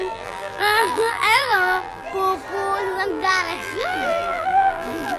Taranto, Province of Taranto, Italy - Children curious about us, our friends and the sound recoder
Children from the old town of Taranto, playing in Largo San Martino, check at me, fabio and other people with us. They ask us what we were doing and other information, then they get curious about the recorder and start to interact.
Recorded for Taranto Sonora, a project headed by Francesco Giannico.
13 August 2010, ~12:00